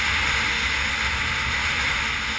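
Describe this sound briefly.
Wind rushing over a helmet camera's microphone, with a Suzuki V-Strom 650 motorcycle's engine and tyres on a dirt road underneath.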